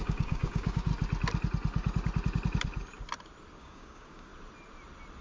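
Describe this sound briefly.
A vehicle engine idling with an even, rapid low beat.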